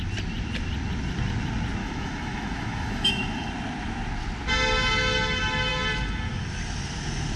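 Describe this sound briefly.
Busy city street traffic: cars driving past at an intersection.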